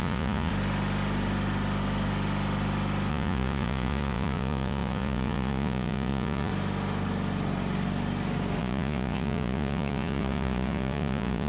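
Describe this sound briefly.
John Deere 420 garden tractor's air-cooled two-cylinder Onan engine running steadily as the tractor drives and pushes snow with its front blade.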